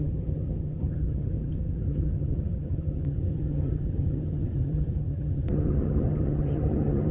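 Steady low rumble of a passenger airliner's engines and airflow heard from inside the cabin, its tone shifting slightly about five and a half seconds in.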